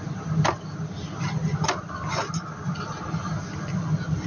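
Plastic toy figures and snap-together pieces clicking and clattering as they are handled, a few separate knocks over a steady low hum.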